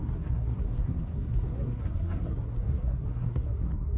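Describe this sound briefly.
Wind buffeting the microphone, a loud steady low rumble, with a few faint clicks from handling the fishing gear.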